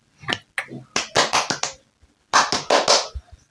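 Thin plastic bag being crinkled and shaken, in two bursts of crackling a little over a second apart, with a few lighter ticks before them.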